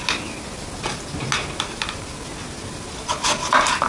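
Kitchen knife slicing a cucumber on a wooden cutting board: crisp cuts with the blade tapping the board. A few single cuts come first, then a quicker run of them near the end.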